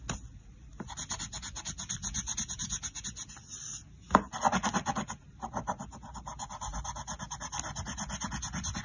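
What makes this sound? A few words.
paper scratching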